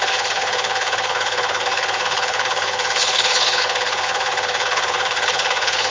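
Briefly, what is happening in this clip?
Cine film projector running.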